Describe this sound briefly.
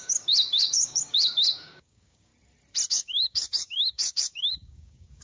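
Gelatik batu (cinereous tit) singing as a lure call.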